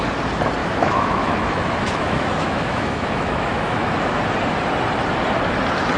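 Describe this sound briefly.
Steady city street traffic noise.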